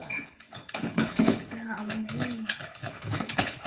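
Dachshund sniffing and nosing at the foot of a dish cabinet while hunting for a rat, with a quick irregular run of small clicks and taps through most of it, and a short low murmur in the middle.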